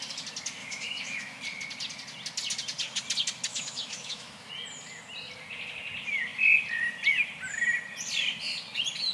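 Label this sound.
birds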